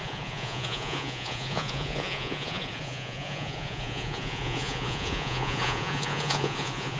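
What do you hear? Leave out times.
A Jeep Wrangler YJ's engine running at low speed as it crawls through a deep, muddy water hole, with water sloshing and splashing around its tyres.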